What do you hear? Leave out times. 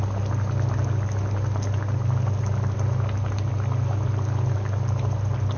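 Egg and potato curry gravy simmering in a pan, a steady stream of small bubbling pops over a constant low hum.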